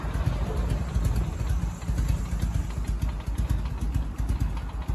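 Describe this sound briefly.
1992 Harley-Davidson FLSTC Heritage Softail Classic's carbureted V-twin, fitted with an aftermarket exhaust, cranking on the starter.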